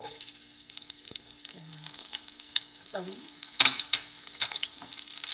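Garlic cloves dropped into hot oil in a wok: a sizzle starts suddenly just after the start and grows louder and denser. Short sharp clicks and pops run through it, the loudest about three and a half seconds in.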